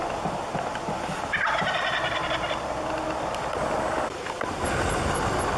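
Young male wild turkey (jake) gobbling: one fast rattling gobble about one and a half seconds in, followed by a run of quicker, shorter notes near the end.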